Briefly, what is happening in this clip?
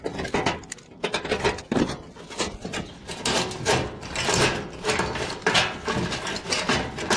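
A hand tool working a nut loose to get a junction box off a walk-in cooler evaporator's sheet-aluminum housing: irregular runs of quick metallic clicks and scrapes, with the thin aluminum panel rattling and knocking.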